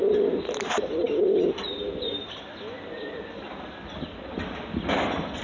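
Domestic pigeons cooing in a loft: a run of low coos in the first two seconds, then quieter. A sharp knock comes about a second in, and a short rustling noise comes near the end.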